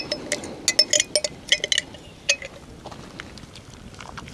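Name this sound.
pot and spoon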